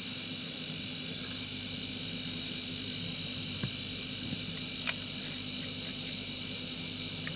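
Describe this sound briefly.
Freezer compressor fitted to a small refrigerator running loudly with a steady hum and hiss, with the system open for a methyl flush to drive moisture out.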